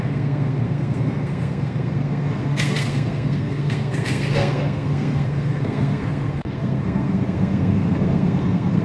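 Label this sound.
refrigeration hum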